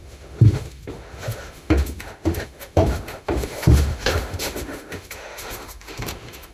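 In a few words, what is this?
footsteps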